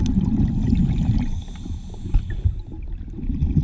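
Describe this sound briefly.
Scuba regulator breathing heard through an underwater camera housing.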